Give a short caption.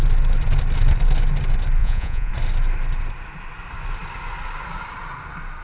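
Honda Gold Wing GL1800 motorcycle on the road.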